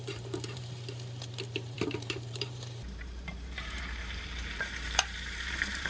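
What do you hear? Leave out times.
Beaten egg frying in a square nonstick rolled-omelette pan, the sizzle louder in two stretches.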